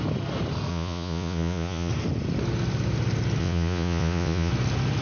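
Motorcycle engine running steadily while riding, over a steady rush of road and wind noise; the engine hum grows a little louder about halfway through.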